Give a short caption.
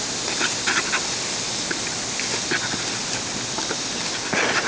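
A small dog panting.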